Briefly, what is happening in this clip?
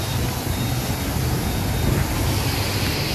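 Motor yacht under way at speed: the steady low drone of its engines under the rushing hiss of the churning wake.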